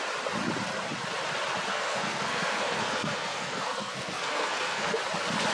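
Wind and small waves on open water: a steady hiss of wind and lapping water, with irregular low gusts buffeting the microphone.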